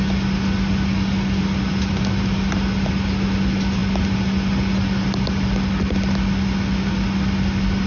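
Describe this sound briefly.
Steady cabin drone inside a Boeing 737-800 being pushed back, before its right engine is started: a constant low hum over a rush of air, with a few small clicks.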